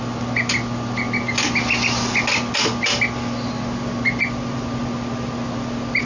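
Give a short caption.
Duckling peeping: short, high chirps in small clusters, sometimes two or three in quick succession.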